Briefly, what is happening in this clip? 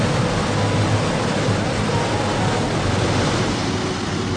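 Large waterfall with a 50-metre free fall, heard close up: a steady, loud rush of falling water and spray.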